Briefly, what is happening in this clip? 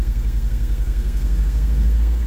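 Mercedes T1N Sprinter's five-cylinder diesel engine running steadily at a raised idle while it warms up after an injector seal repair.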